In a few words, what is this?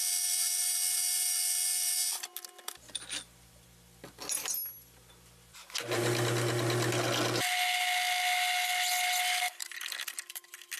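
metal lathe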